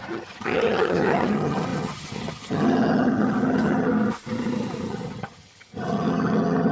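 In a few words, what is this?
lion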